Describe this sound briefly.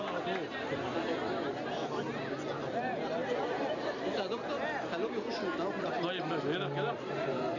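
Audience chatter, many voices talking at once.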